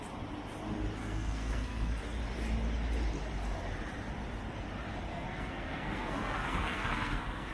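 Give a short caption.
Road traffic on a wet road.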